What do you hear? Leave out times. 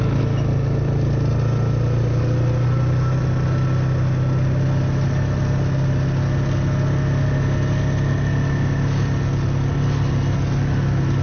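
ATV engine running steadily at low speed close by.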